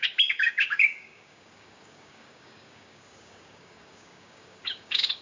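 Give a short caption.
A songbird, the นกดอกแตง kept as a caged decoy for trapping, sings two loud phrases of quick, chirpy notes.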